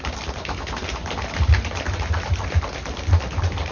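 Audience drumming hands on tabletops in a rapid, ragged drum roll with dull thumps mixed in, the suspense-building roll before an award winner's name is read.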